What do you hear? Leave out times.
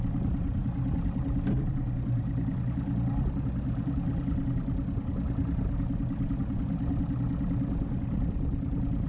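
Mercury Optimax 200 HP outboard running steadily at idle speed, a low, even engine drone, with a few sharp clicks scattered through it.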